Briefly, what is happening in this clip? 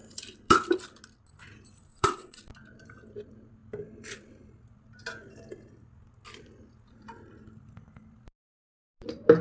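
Bangles and a small steel bowl clinking as a hand mashes and mixes pani puri filling.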